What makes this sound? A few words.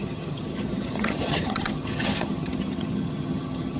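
room tone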